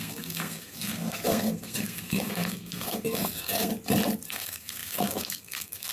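A bare hand mixing raw chicken pieces with egg, cornflour, rice flour and spices in a bowl, giving an irregular run of short wet squelches and slaps as the marinade is worked in.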